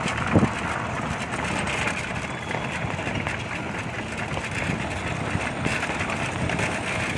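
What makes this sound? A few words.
trishaw ride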